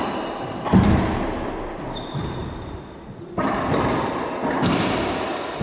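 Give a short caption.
Racquetball doubles rally.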